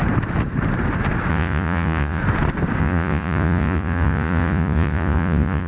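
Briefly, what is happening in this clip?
Wind buffeting the microphone on a small open motorboat under way, over the steady run of its motor and water hissing and slapping along the hull.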